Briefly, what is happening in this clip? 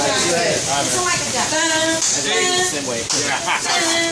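Several people's voices overlapping, with a few scattered hand claps.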